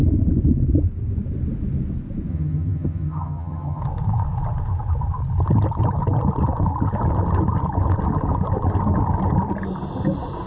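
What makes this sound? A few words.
water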